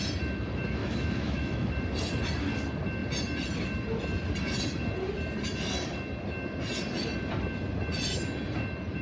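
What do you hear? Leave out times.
Freight train cars rolling past at close range.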